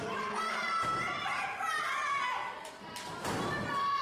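Thuds of wrestlers' bodies and feet hitting the ring canvas: one right at the start and a heavier one about three and a half seconds in, with voices shouting from the crowd between them.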